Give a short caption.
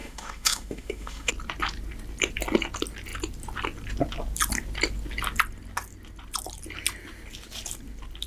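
A person chewing a mouthful of ribbon pasta with meat sauce, with many sharp, wet mouth clicks and smacks.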